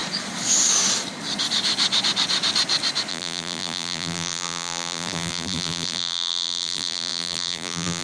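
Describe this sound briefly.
Hand truck loaded with beer cases being wheeled over wet pavement, with a fast, even rattle that swells louder a couple of times.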